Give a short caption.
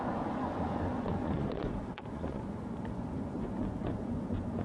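Steady road and engine noise heard inside a moving car's cabin, with a few short knocks and creaks from the car's interior.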